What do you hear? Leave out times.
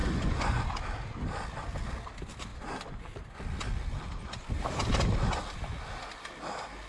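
Downhill mountain bike rolling over rock and dirt: a steady rush of tyre and trail noise with the chain and frame rattling and frequent knocks from impacts.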